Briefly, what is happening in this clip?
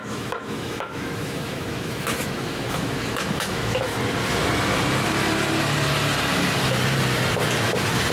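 Kitchen knife chopping boiled pig organs on a wooden cutting board.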